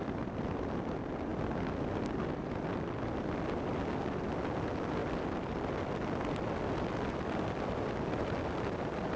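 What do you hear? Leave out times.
Wind rushing and buffeting the in-car microphone of an open-cockpit car at speed on a track, with the car's engine and road noise mixed in: a loud, steady rush.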